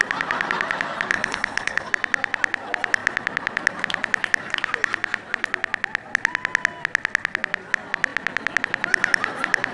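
Rapid on-screen phone keyboard clicks, about seven a second, as a text message is typed out, in runs broken by brief pauses.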